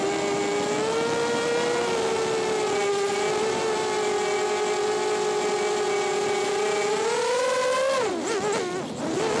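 FPV drone's electric motors and propellers whining steadily under throttle. Near the end the pitch drops and wavers, then climbs back up, as the throttle is chopped and reapplied for a manoeuvre.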